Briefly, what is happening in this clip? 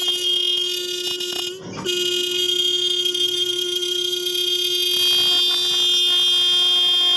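Denso electric disc car horn bench-tested on its wires while its adjustment is set.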